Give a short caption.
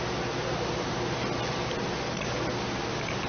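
Three brief sharp clicks over a steady low hiss.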